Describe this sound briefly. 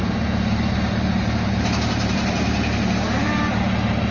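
MAN race truck's diesel engine idling steadily.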